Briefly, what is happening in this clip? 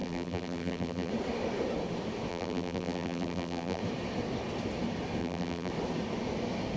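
Train running along the track.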